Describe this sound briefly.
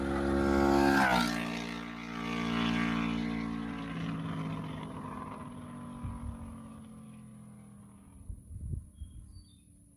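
Honda VFR800's V4 engine through an aftermarket Delkevic exhaust as the motorcycle passes at speed.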